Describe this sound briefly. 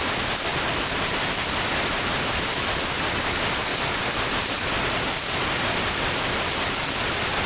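TV static: a steady, even hiss of white noise with faint crackles here and there, the sound of a television that has lost its signal.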